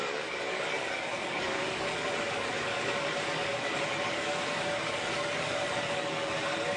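Small two-stroke Simson cross bike engine running steadily at a fast idle, its pitch holding nearly level.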